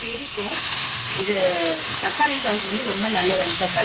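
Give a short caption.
Masala-marinated koduva (barramundi) fish slices shallow-frying in hot oil in a pan, sizzling steadily.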